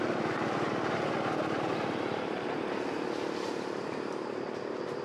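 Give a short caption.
Steady hum of a motor vehicle engine, easing off slowly.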